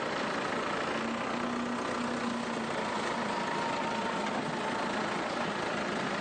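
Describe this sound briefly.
Farm tractor's engine running steadily while it is driven along the road.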